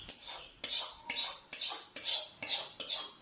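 Metal spatula scraping cooked beef out of a dark pan into a pot of rice, in a steady run of short metallic scrapes, about two a second.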